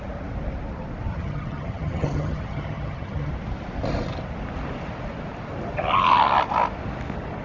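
Northern elephant seal giving one loud, harsh call about six seconds in, lasting under a second, over a steady background of surf and wind.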